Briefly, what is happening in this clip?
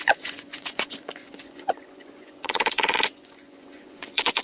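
Hammer driving large nails into wooden stair treads, fast-forwarded so the blows run together into quick rattling bursts, several of them separated by pauses.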